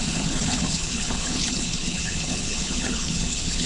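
Kitchen tap running steadily into a sink while vegetables are rinsed under it, with a few faint small knocks.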